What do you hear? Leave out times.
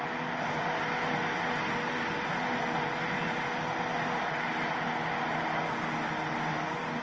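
Yamaha SuperJet stand-up jet ski's two-stroke engine running under way, its pitch climbing slowly.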